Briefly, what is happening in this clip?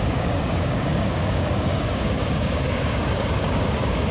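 Chinda Falls, a broad waterfall about 20 m high and 110 m wide on the Ōno River, giving a steady, even rush of falling water.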